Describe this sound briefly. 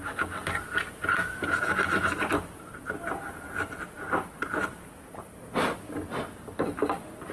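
Bristles of a small plastic brush scrubbing over a computer motherboard's components, a run of quick, irregular scratching strokes.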